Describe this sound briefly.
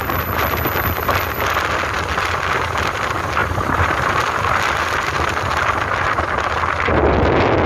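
Wind rushing over the microphone of a moving motorbike, with the engine and road noise underneath.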